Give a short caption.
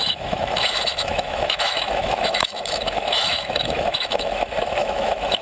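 Bicycle rolling over a rough dirt and gravel track, tyres rumbling and the bike rattling, with wind buffeting the microphone.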